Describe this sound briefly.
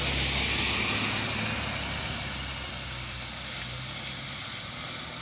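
A car driving past close by.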